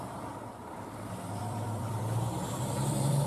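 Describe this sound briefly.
Pierce aerial-ladder fire truck's diesel engine pulling away under power, growing steadily louder as it goes.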